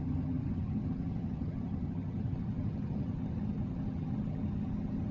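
Semi truck's diesel engine running steadily at a constant pitch, heard from inside the cab on a long downhill grade in low gear.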